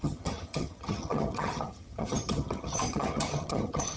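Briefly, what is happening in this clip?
Screws being turned out of a Craftsman garage door opener wall button by hand: faint, irregular small clicks and scrapes of the screwdriver working in the screw heads.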